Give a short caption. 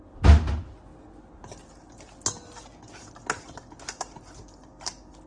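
Wooden chopsticks clicking and scraping against a stainless steel mixing bowl as marinated squirrel pieces are tossed.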